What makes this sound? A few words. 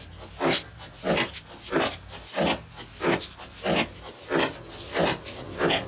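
swish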